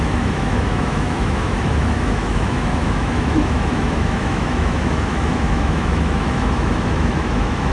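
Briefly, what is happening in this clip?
Running noise heard inside a Sydney Trains K set double-deck electric train travelling at speed: a steady rumble of wheels on rail, with faint steady whining tones above it.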